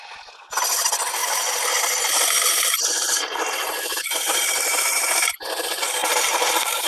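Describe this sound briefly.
An eighth-inch slitting saw on a Bridgeport milling machine cuts a slot through a steel flywheel hub, making a steady grinding scrape.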